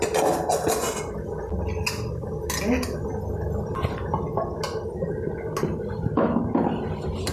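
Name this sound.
spatula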